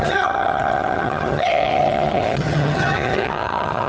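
Players shouting long held calls to each other, echoing in a large indoor sports hall, with a single sharp thump about two and a half seconds in.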